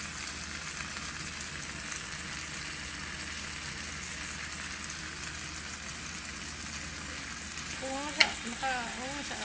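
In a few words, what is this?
frying food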